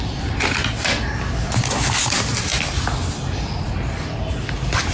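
Paper handling: scattered rustles and light clicks as a printed shipping label is stuck onto a kraft paper mailer and the mailer is picked up off the table.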